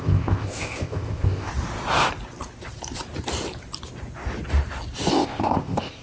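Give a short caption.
Rottweiler puppy gnawing a bone: faint, irregular crunches of teeth on the bone.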